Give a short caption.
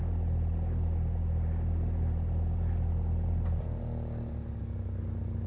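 2021 Audi S4's turbocharged 3.0-litre V6 idling steadily through its stock quad-tip exhaust.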